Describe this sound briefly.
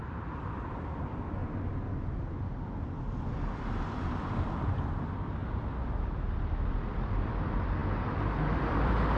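Road traffic: cars passing one after another, their tyre and engine noise swelling and fading.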